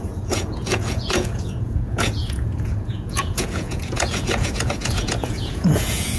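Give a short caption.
Scattered light clicks and knocks of a hand handling the alternator and its mounting bracket in a car's engine bay.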